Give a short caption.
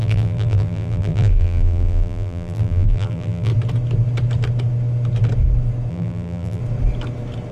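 Computer keyboard typing: keys clicking in short irregular bursts, over a steady low hum.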